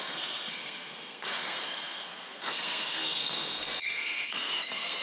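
Badminton rally: sharp smacks of rackets hitting the shuttlecock, several in a row, with short high squeaks of shoes on the wooden court floor, echoing in a large hall.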